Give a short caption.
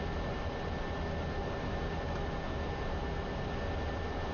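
Airbus A320 flight-deck noise in the climb.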